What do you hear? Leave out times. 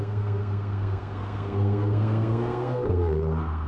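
City street traffic: car engines running and accelerating past.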